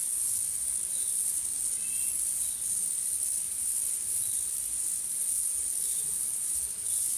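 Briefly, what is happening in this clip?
Steady high-pitched insect chorus in a garden, with faint short chirps now and then.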